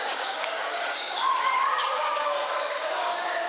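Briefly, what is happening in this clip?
A basketball bouncing on a hardwood court amid calling voices of players and spectators, all echoing in a large indoor hall.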